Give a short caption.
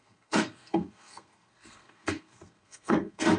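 Metal rail of a Kreg circular-saw rip guide being slid into the guide body by hand: a few separate scrapes and knocks.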